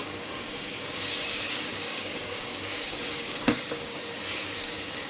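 Sliced onions and whole spices sizzling in hot oil in an aluminium pot as a spatula stirs them, with a sharp knock of the spatula against the pot about two-thirds of the way through.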